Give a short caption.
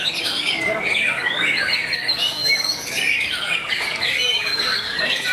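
White-rumped shamas singing in a dense, unbroken chorus of overlapping rapid whistled phrases, chirps and harsh squawks, as at a murai batu singing contest.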